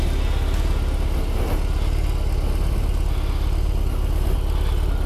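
BMW R18's 1802 cc air- and oil-cooled boxer twin running steadily at low revs, with an even, low pulsing beat.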